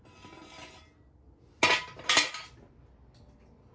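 A short scraping rattle of metal, then two sharp metal clanks about half a second apart, each ringing briefly: metal tools and parts being handled and set down while working on the engine.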